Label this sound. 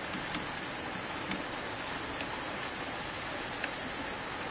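insects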